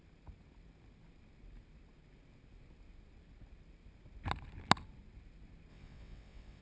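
Underwater in a river: a faint steady hiss, with two sharp clicks about half a second apart just past the middle, the second louder, and a smaller click near the start.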